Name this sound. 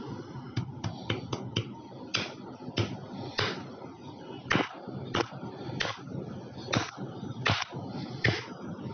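hand clap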